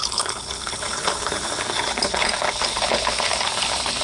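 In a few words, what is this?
soda pour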